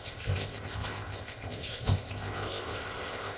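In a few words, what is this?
water tap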